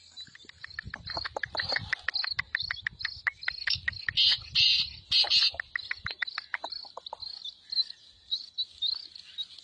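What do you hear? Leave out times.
Black francolin chicks peeping.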